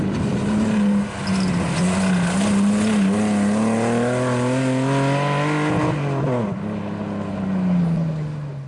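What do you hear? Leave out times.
BMW E36 saloon's engine revving hard, its pitch climbing and dropping with throttle and gear changes, with tyre squeal as the car slides.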